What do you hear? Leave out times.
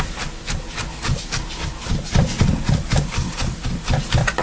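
Chef's knife chopping sliced olives on a plastic cutting board.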